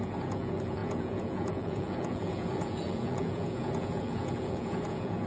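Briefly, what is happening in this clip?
Automatic paper-napkin folding and glue-laminating machine running steadily.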